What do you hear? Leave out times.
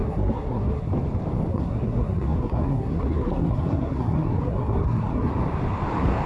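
Steady wind noise buffeting the microphone of a bike-mounted camera while riding.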